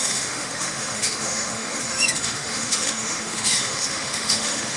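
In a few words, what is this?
engine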